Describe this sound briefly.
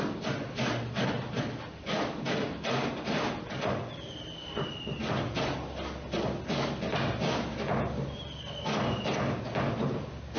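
Kitchen knife chopping a cabbage.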